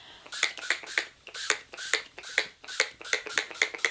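Fine-mist setting spray bottle pumped rapidly, a quick run of short sprays at about five a second.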